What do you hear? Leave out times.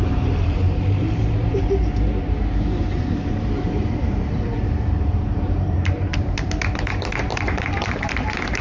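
Audience applauding.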